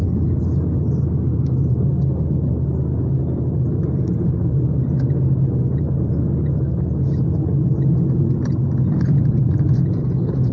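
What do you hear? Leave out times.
Car interior while driving: steady low engine and road rumble.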